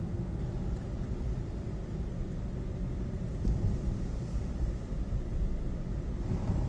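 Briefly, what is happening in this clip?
Steady driving noise heard from inside a moving car: engine and tyre rumble.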